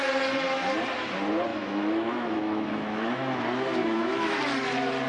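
Formula One racing car engine at high revs going through a corner. Its pitch drops steeply at the start, as the car slows, then rises and falls several times through the middle.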